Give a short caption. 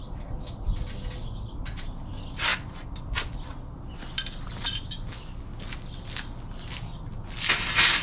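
Hand tools clinking and clanking on the dune buggy's metal rear suspension while the shocks are being removed: irregular sharp knocks.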